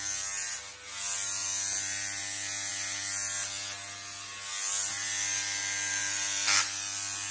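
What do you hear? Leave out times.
Corded electric hair clippers buzzing steadily while trimming a man's own hair.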